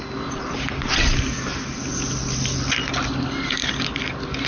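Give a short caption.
Handling noise from a fishing rod and reel being worked by hand close to the microphone: scattered sharp clicks, knocks and rustles.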